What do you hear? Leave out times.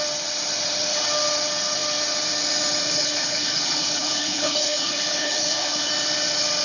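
CNC router spindle running at high speed with its carving bit cutting a relief pattern into a wooden panel: a steady high whine and hiss.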